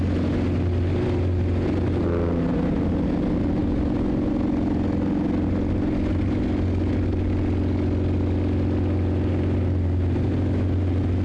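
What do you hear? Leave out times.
Yak-50's nine-cylinder Vedeneyev M-14P radial engine and propeller running, heard from inside the open-air cockpit as a loud, steady drone.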